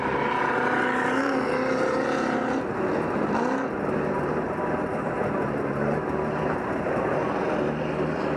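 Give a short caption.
Sherp ATV's diesel engine running as the machine drives through mud.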